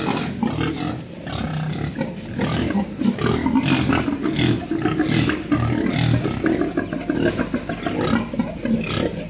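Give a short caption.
Pigs grunting over and over, low grunts in a dense unbroken run.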